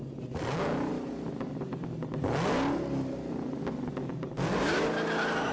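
Car engine revving hard several times, its pitch climbing in a new rise about every two seconds, with a high squeal near the end.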